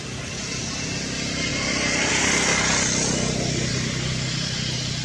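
A motor vehicle passing by: engine and road noise rise to a peak about halfway through, then fade away.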